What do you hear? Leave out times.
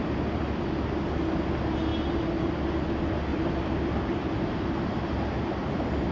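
Steady rumble of a Boeing 747 freighter's jet engines at taxi power, mixed with general airport noise.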